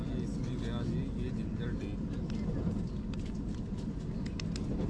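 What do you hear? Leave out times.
Steady low running rumble of a Vande Bharat Express electric trainset, heard from inside the coach.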